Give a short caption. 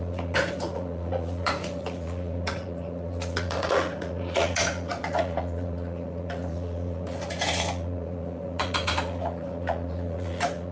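Scattered clicks and clinks of kitchenware being handled, such as a spoon against a mug and a plastic egg-cooker lid.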